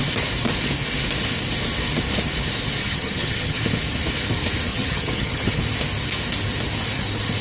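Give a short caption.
Aluminium pressure cooker hissing steadily as steam escapes from its valve, the sign that it is up to pressure.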